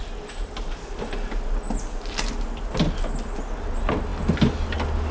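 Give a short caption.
A stainless-steel continuous inkjet printer cabinet being turned around on a plywood tray, making scattered knocks and scrapes.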